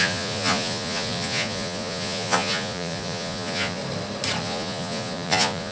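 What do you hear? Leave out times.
Minced pork and vegetables sizzling steadily in a wok while a slotted spatula stirs and scrapes them, with scattered clicks of the spatula against the pan.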